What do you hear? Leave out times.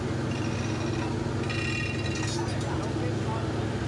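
Sawmill running with a steady low drone from its drive while a log on the carriage is fed through the saw.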